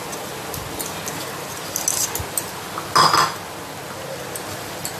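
Spatula clicking and scraping against a frying pan as stirring begins in grated coconut and roasting semolina: a few light clicks about two seconds in, then one louder knock just after three seconds.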